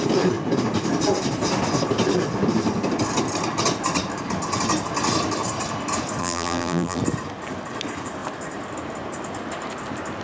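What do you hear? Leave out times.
Southeastern electric multiple-unit train running past close by along the platform.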